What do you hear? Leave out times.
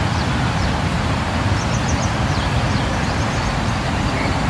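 Steady outdoor background noise, mostly a low rumble, with faint short high chirps now and then.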